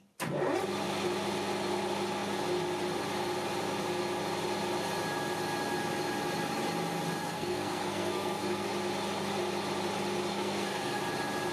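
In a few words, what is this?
lathe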